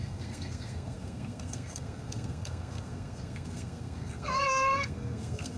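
A mule deer giving a single short bleat, a mewing call about half a second long, near the end.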